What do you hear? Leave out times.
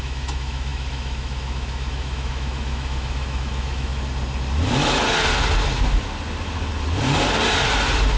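Jaguar XK8 V8 heard at the tailpipes through its standard factory exhaust, a restrictive system that keeps it quiet. It idles steadily.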